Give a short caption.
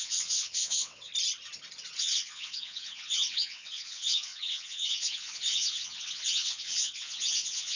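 A flock of budgerigars chattering and warbling without pause, a dense mass of rapid, overlapping chirps.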